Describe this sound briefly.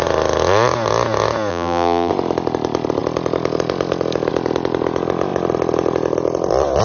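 Ported Husqvarna 266XP two-stroke chainsaw bucking a log into firewood rounds, its engine revving up and dropping back again and again.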